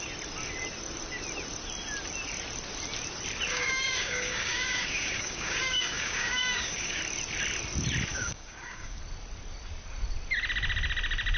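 Chopi blackbirds calling and singing: a run of repeated arched, whistled notes, with a steady high insect drone behind. Near the end a rapid buzzing trill starts.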